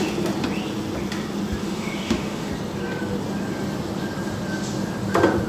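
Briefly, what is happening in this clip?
Chicken pieces sizzling in oil on a dosa griddle over a low flame, with a few light clicks.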